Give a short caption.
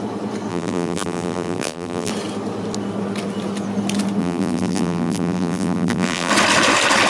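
Water pouring and splashing over chopped goat head pieces in a steel bowl.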